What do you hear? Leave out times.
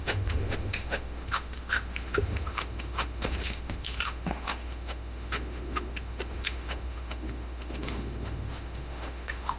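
A person chewing and biting food close to the microphone, a steady run of small wet mouth clicks and smacks.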